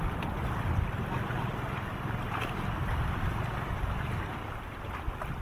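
Wind buffeting the microphone over the steady wash of sea water lapping against shoreline rocks.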